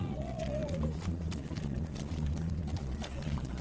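Footsteps of several people walking on asphalt, heard as irregular light clicks and scuffs over a low rumble. A high call falls in pitch during about the first second.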